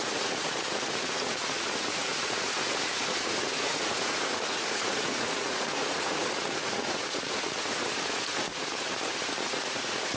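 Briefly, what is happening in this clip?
Heavy monsoon rain falling steadily on forest foliage and a puddled dirt trail, a dense, even hiss of countless drops.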